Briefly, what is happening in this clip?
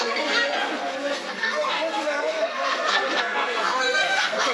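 Group of people talking and calling out over one another: lively, overlapping chatter that does not let up.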